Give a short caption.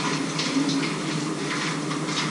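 Kitchen handling noises: short rustles and light clicks as hands work with a wrapper and utensils, over a steady low hum.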